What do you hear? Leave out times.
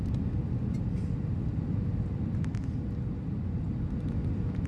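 Steady cabin noise inside an Airbus A320-232 on approach: a low, even rumble of airflow and its IAE V2500 engines, with a faint steady hum running through it.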